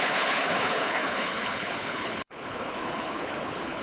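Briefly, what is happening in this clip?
Jet engines of a McDonnell Douglas MD-83 running loud as the airliner rolls past on the runway.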